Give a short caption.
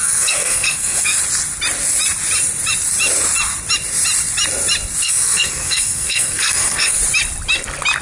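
Black-winged stilt calls.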